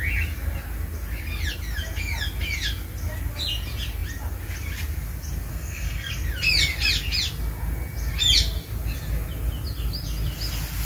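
Birds chirping in quick clusters of short, falling notes, thinning out near the end, over a steady low rumble.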